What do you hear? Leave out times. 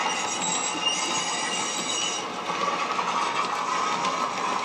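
Model train wagons rolling round a curve of track, their wheels giving a steady rumble and clatter with thin high squealing tones over it.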